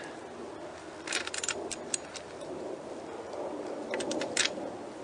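Light metallic clicks of a screw, nut and screwdriver being handled at a plastic mower handle: a quick run of clicks about a second in, a couple of single clicks, then another short run near the end.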